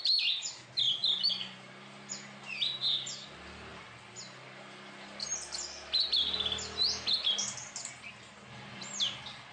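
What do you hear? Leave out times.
Tledekan, an Indonesian blue flycatcher, singing energetically in bursts of sharp high chirps and quick down-slurred notes.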